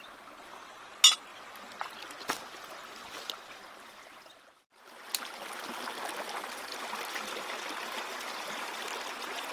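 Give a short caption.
A shallow rocky stream running.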